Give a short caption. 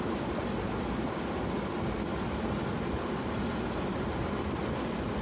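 Steady low rumble of heavy trucks and traffic heard from inside a parked car.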